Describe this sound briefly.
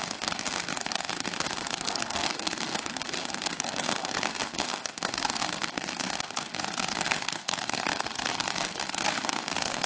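Ground-level fireworks spraying sparks.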